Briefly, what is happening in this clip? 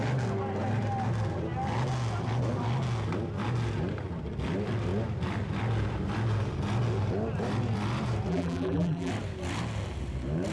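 Small four-cylinder Fiat 147 drag cars revving repeatedly at the line.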